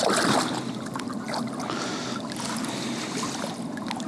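Water splashing and trickling around a landing net held in the water beside a kayak as a caught zander is handled in the net to unhook it. A short louder splash comes just after the start, then a steady low trickle with a few light knocks.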